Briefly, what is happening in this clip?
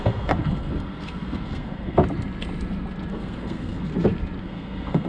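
Yamaha 90 hp outboard motor idling steadily on a small boat, with a few sharp knocks on the hull.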